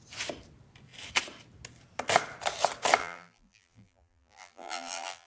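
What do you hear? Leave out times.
Chef's knife chopping and dicing a red onion on a wooden end-grain cutting board: irregular knife strikes on the board.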